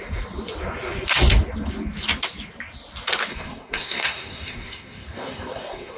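A paper bag crinkling in several short bursts while a pastry is taken from it, the loudest crinkle a little over a second in.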